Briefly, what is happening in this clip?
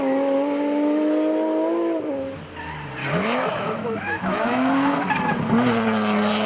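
Rally cars' engines revved hard on a hillclimb, one car after another. The pitch climbs and drops back again and again with gear changes and lifts off the throttle.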